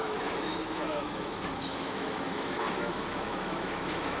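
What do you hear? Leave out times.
Inside a city bus with a Voith automatic transmission on the move: steady engine and road noise.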